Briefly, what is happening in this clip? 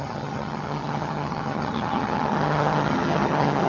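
Cars passing on a town street: engine hum and tyre noise growing louder as vehicles approach.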